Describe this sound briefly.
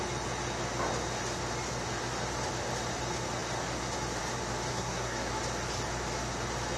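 Jackson commercial dishwasher running a cycle.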